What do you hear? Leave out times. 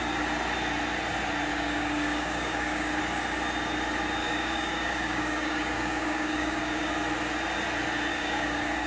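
Portable carpet extractor running steadily as its wand is drawn across a shag polypropylene rug, vacuum motors pulling up hot water. A low hum cuts in and out several times.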